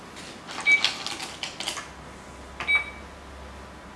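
Go stones clacking on a wooden board and clicking in their bowls: a sharp clack about a second in, a quick run of smaller clicks over the next second, and another sharp clack near three seconds.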